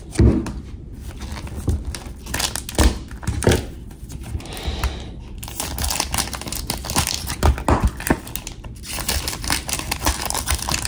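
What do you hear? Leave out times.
Basketball card pack wrappers tearing and crinkling as packs are opened, in repeated short bouts with pauses between. Sharp taps or clicks come in between.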